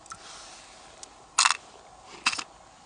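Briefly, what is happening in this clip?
Freshwater pearls clicking as they are dropped into a small plastic cup, a few sharp irregular clicks at a time, over a faint steady sound of running water.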